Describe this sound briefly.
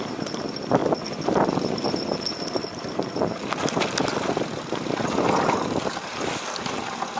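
Mountain bike riding over a bumpy dirt and grass track: a steady rush of tyre and wind noise with scattered clicks and rattles.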